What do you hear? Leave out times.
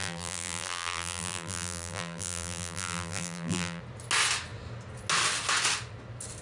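A heap of coins in a plastic tub clinking and rattling as hands rummage through them and pick coins out, with a few louder jingles as handfuls are stirred.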